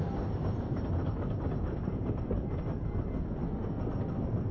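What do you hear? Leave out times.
Phoenix wooden roller coaster train rolling out and climbing the chain lift hill: a steady rumble of the cars on the wooden track with rapid, continuous clacking of the lift chain and anti-rollback dogs.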